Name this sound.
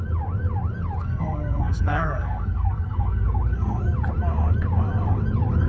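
siren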